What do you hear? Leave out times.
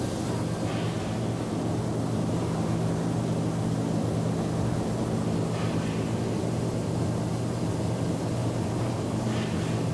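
CNC laser cutting machine at work on a sheet of aluminium.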